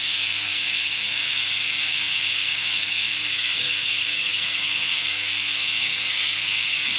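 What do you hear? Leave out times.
Steady hiss of white noise played through a phone's speaker by a ghost-box app, left running as a carrier for spirit voices.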